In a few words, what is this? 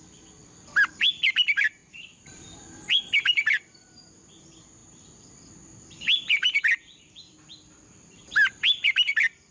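bulbul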